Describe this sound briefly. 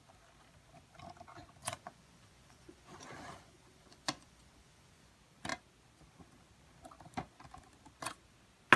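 Irregular clicks and knocks of pliers working around a glazed wooden clock door.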